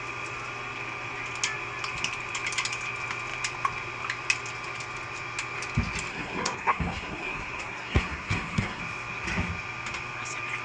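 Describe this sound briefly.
Live eels squirming in a basin and steel pot, a wet slithering with scattered clicks.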